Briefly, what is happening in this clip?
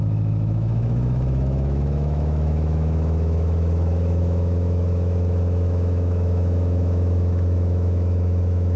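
Light aircraft's piston engine and propeller heard from inside the cockpit.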